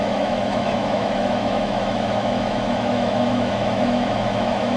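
Steady, even whir of a small electric motor and its airflow, with a low hum under it.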